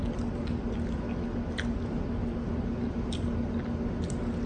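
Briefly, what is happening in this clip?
A person chewing a mouthful of taco with the mouth working slowly, and a few soft wet mouth clicks now and then. A steady low hum runs underneath.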